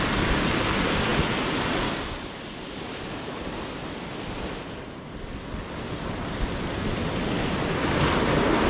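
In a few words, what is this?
ocean waves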